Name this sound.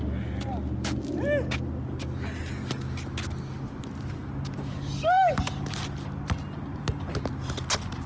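basketball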